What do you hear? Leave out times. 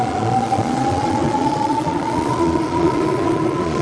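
Tobu 9000 series electric commuter train accelerating away from the platform.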